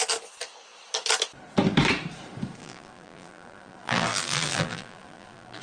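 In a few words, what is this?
objects handled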